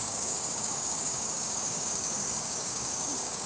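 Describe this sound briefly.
Steady high-pitched chorus of insects, with an even low rumble underneath.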